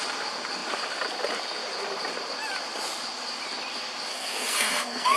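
A steady high-pitched insect drone over outdoor ambience, with a short sharp chirp sweeping up and back down near the end.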